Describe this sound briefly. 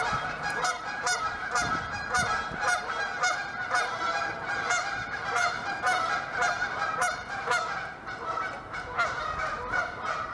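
A flock of geese honking continuously, many calls overlapping.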